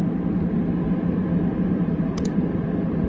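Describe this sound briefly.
Steady hum and hiss of computer fans with a faint low tone, broken by sharp mouse clicks.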